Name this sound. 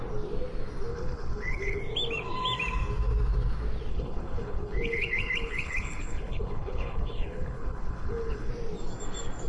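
bird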